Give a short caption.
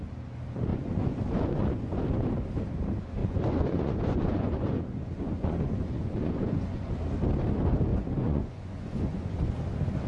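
Gusty wind buffeting the microphone, over a steady low rumble from a very large container ship berthing and the wash of churned water along the quay.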